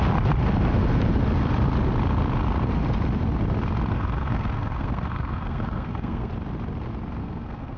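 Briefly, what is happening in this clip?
Motorcycle engine accelerating, its pitch climbing with a few brief breaks like gear changes.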